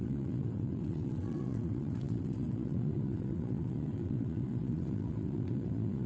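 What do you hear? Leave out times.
Airliner cabin noise in flight: a steady low rumble of engines and airflow heard from a window seat.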